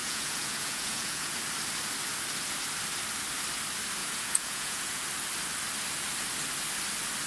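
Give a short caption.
Steady rain falling, an even hiss throughout.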